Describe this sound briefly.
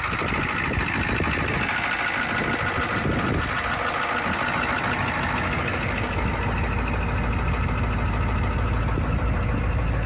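1994 Ford F350's 7.3 IDI turbo-diesel V8 running at idle.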